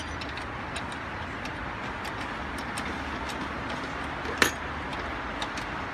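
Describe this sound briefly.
Metal clicking and clinking of a wrench working the nuts on a strut tower.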